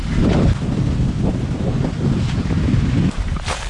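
Wind buffeting the microphone: a steady low rumble with a stronger gust about half a second in.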